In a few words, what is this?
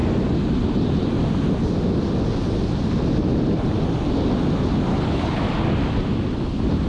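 ocean waves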